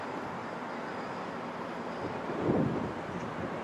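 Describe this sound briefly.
Fire engine and street traffic heard from a height as a steady rushing road noise, with wind on the microphone.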